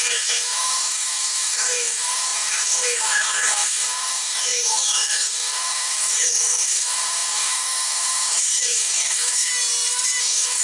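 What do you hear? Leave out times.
Angle grinder with a metal-cutting disc cutting through a steel table saw blade: the motor's whine dips in pitch each time the disc bites in and rises back as the load eases, over the steady hiss of the cut.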